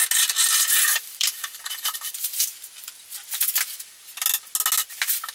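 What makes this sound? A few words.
wooden boards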